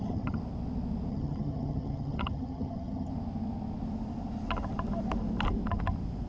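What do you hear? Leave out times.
Steady low hum of a distant running engine.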